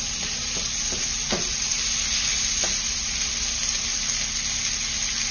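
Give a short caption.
Prawns, onion and tomato sizzling steadily in a nonstick frying pan, with a slotted spatula stirring through them and scraping or tapping the pan a few times.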